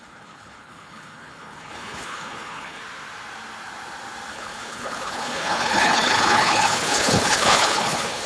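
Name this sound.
tram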